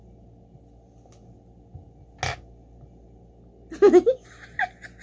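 A woman's muffled laughter behind her hand, a few short bursts about four seconds in, after a single short puff of breath a couple of seconds earlier.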